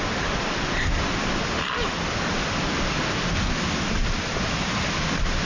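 Distant waterfall: a steady rushing hiss of falling water heard through the forest, with a few low thumps.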